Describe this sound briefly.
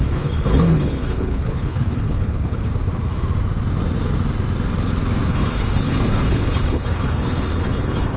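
BMW motorcycle engine running in city traffic.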